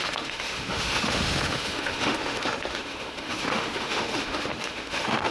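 Mountain bike descending a rocky dirt trail: tyres crunching over loose stones and gravel, with many irregular sharp clicks and knocks as the bike rattles over the bumps.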